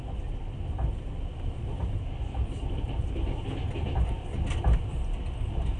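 Passenger train running on the rails, heard from inside the carriage: a steady low rumble of the wheels with irregular clicks and knocks, one louder knock about four and a half seconds in.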